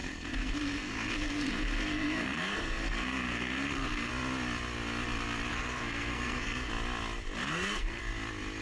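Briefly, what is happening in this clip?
Off-road vehicle engine running under throttle while being ridden, its pitch rising and falling again and again as the rider opens and closes the throttle.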